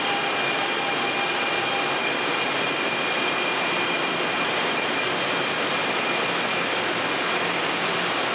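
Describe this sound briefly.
NJ Transit Arrow III electric multiple-unit train rolling out of the station close by: a steady, loud rumble of steel wheels on rail.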